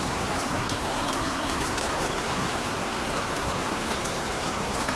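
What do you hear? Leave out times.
Steady rain falling, an even hiss with scattered sharp ticks of single drops hitting a surface.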